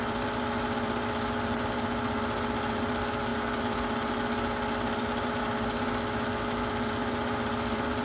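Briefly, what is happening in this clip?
Super 8 film projector running: a steady motor hum with a few fixed tones that never change in pitch or level.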